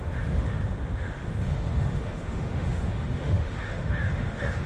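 A crow cawing in short calls: a couple about half a second in, then a quick run of about five near the end, over a steady low rumble.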